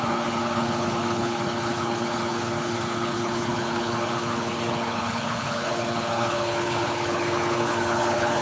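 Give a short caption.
Hydraulic power unit of a 500-ton scrap metal baler running.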